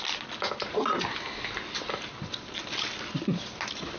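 People chewing and biting into fresh rice-paper spring rolls (gỏi cuốn) filled with shrimp, pork and raw vegetables: irregular wet mouth clicks and light crunches, with a short vocal sound or two.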